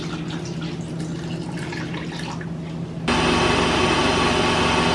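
Water poured from a pot into a blender jar of teff, then a countertop blender motor runs steadily for about two seconds, blending the teff and water for injera batter, and cuts off suddenly.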